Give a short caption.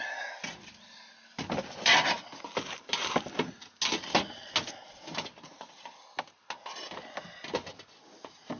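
Irregular scrapes, rubs and knocks of hands and tools working on an air handler's sheet-metal cabinet and drain pan.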